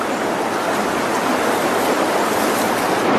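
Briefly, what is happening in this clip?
Steady rushing of creek water.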